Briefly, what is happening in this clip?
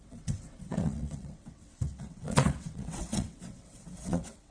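Fibreboard specimen boxes being handled: about half a dozen hollow wooden knocks and scrapes as the boxes are shifted on the stack and a lid is lifted off.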